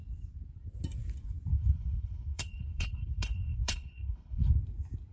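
Sharp metal-on-metal clanks, several ringing briefly, unevenly spaced, with the clearest four about half a second apart near the middle, over a low rumble.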